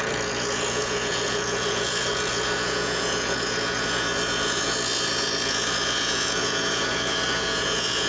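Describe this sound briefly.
Black & Decker bench grinder running steadily.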